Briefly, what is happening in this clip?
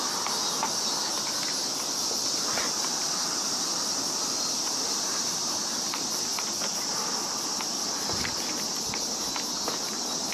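Chorus of insects: a steady high-pitched drone that runs on without a break.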